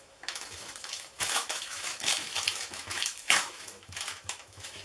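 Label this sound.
plastic film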